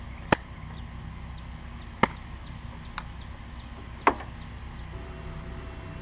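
Four sharp clicks or knocks, one to two seconds apart, over a low steady rumble.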